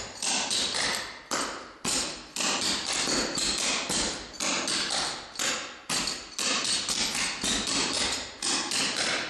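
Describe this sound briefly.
Clogging shoe taps striking a hardwood floor in fast, rhythmic runs of clicks with brief pauses: a burton (scuff, pop, step) combined with basic steps, alternating feet.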